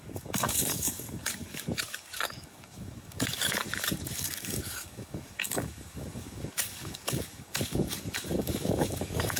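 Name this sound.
knocks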